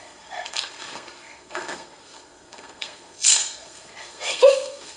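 Wooden Jenga blocks clicking and tapping as they are handled on the tower, with two sharper, louder knocks about a second apart near the end.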